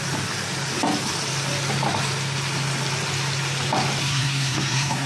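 Kakdi (long cucumber) pieces frying gently in spiced oil over a low flame, stirred with a slotted spatula, over a steady low hum. The spatula knocks sharply against the pan twice, about a second in and again near four seconds, with a few lighter scrapes between.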